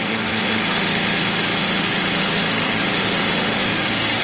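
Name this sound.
milling machine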